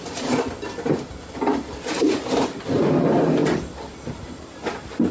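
Rummaging in a kitchen drawer to pull out a flexible baking mat: intermittent knocks and scrapes with rustling, a sharper knock a little before halfway.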